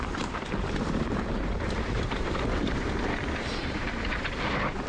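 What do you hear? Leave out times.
Mountain bike riding fast down a rocky, leaf-covered dirt trail: wind buffeting the camera microphone over the crunch and rattle of tyres on stones and the bike shaking over bumps.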